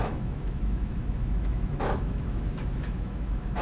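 Three short rubbing sounds, about two seconds apart, of a hand smoothing Plasticine clay on a sculpture, over a faint low hum.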